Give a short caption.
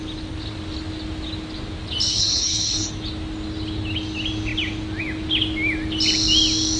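Several songbirds singing and calling: many short rising and falling whistled notes, with a few higher buzzy notes now and then.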